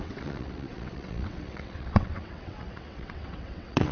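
Aerial firework shells bursting: three sharp bangs about two seconds apart, with a few fainter pops in between, over a steady low rumble.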